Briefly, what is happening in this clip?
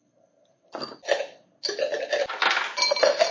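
Clinking and clattering of hard objects such as dishes and cutlery, in a few short stretches with a brief silent gap between them.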